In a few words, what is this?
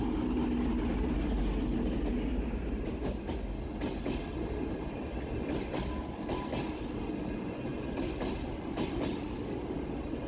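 passenger train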